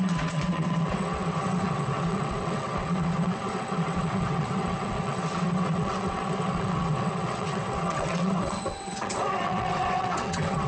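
Industrial twin-shaft shredder running, its motor and gearbox giving a loud, steady, pulsing hum as the cutter shafts turn. Later, scattered cracks and crunches as a plastic clog is caught and torn up between the blades.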